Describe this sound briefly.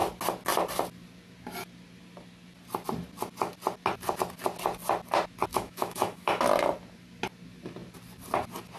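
Chef's knife chopping red onion on a wooden cutting board.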